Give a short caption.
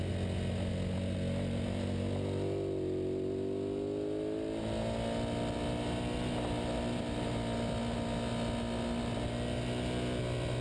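Onboard sound of a Ducati 916's 90-degree V-twin at racing speed, its engine note climbing through the revs and stepping with each gear change, falling away on the downshifts into corners, with wind rushing over the bike.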